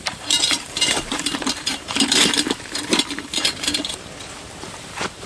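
Clinking and rattling of hot coals and metal on a cast iron dutch oven lid over a campfire: a busy run of small knocks and clinks that dies down about three and a half seconds in.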